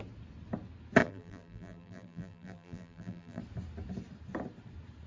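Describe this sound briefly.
Screwdriver turning a small screw into the steel base of a microwave oven to fix the replacement turntable synchronous motor: irregular clicks and scrapes of the tip in the screw head and the screw against the sheet metal.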